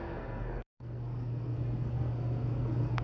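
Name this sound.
gunshot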